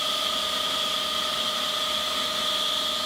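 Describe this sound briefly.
Table saw running at full speed.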